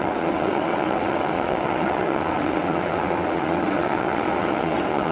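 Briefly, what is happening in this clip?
Liebherr 944 C tracked hydraulic excavator at demolition work: its diesel engine and hydraulics run steadily under load while broken masonry clatters and grinds under the grab and tracks.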